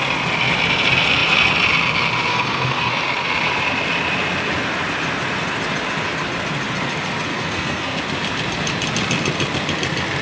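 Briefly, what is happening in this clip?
Model Peak-class diesel locomotive's engine sound, running steadily as it hauls a train of fish vans through the station, with the rumble of the train rolling on the track.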